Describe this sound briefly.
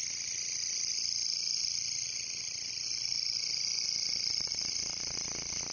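Katydid (long-horned grasshopper) stridulating: a loud, continuous high-pitched buzz that holds steady with only slight swells.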